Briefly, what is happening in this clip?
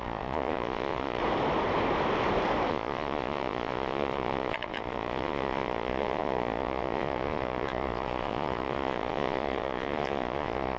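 River water rushing over rocky rapids: a steady, fairly loud wash with some wind on the microphone.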